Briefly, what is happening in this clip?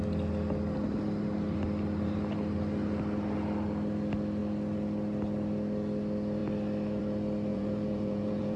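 A steady motor hum at a fixed low pitch, unchanging throughout.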